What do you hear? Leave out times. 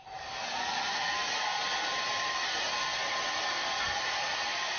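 Handheld hair dryer blowing with a steady rushing noise and a faint motor whine.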